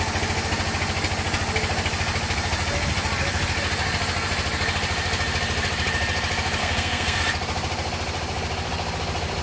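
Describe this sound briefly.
Sawmill band saw, belt-driven, running steadily as a wooden slab is fed through the blade, with a constant low drone.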